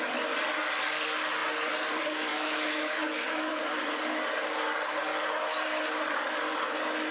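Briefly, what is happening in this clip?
Electric stick blender running in a crock pot of soap batter (oils mixed with lye solution), blending it to thick trace for hot-process soap.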